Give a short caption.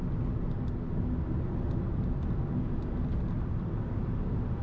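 Audi A3 driving at a steady highway speed: constant road, tyre and wind noise with a low engine drone, unchanging throughout, with a few faint ticks.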